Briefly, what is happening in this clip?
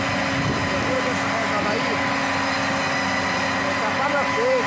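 Valtra tractor's diesel engine working under load with a loaded sugarcane trailer.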